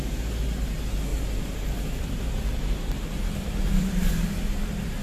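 A vehicle on the move: steady low road and engine rumble, with a low engine hum that comes up about three seconds in.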